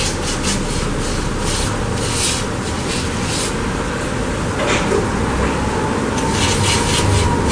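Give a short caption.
Small paintbrush scrubbing and swirling paint on a plastic palette, mixing blue into green: a faint brushing rasp that comes and goes, with three short sharp taps spread through.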